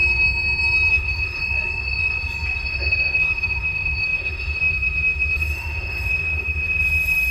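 Wheels of empty phosphate hopper cars squealing as the train rolls slowly by: one steady, high-pitched squeal over a low rolling rumble.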